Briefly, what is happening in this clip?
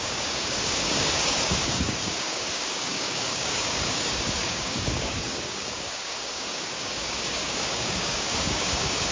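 Hurricane-force wind gusting through trees and palm fronds with wind-driven rain, buffeting the phone's microphone.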